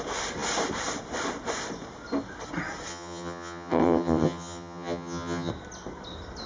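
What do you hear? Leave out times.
A wide bristle brush sweeping over a plywood sheet in runs of quick strokes, mixed with knocks and scrapes from plywood and sticks being handled. Birds chirp now and then.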